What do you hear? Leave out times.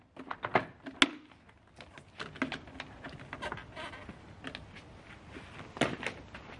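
Irregular plastic clunks, clicks and rustling from a Numatic Henry vacuum cleaner being taken apart and put back together by hand: the black motor head is unclipped and lifted off the red tub, the filter is handled, and the head is refitted. The clunks come in uneven clusters.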